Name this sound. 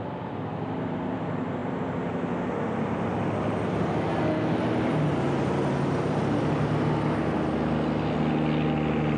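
engine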